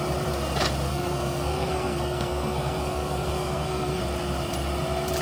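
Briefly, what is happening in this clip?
Bulldozer's diesel engine running steadily with a constant whine over a low rumble, with a few sharp knocks along the way.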